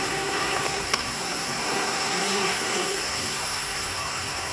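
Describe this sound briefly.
EXI 250 electric RC helicopter with a 5000 kV brushless motor on a 2S battery, flying: a steady electric whine and gear buzz with the rotor's hum.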